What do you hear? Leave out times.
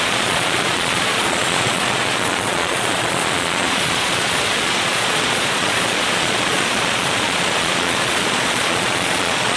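Portable sandblaster blasting abrasive through a hand-held nozzle with compressed air onto a small metal part: a loud, steady hiss of air and grit.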